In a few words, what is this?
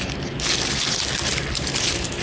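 bark mix rustling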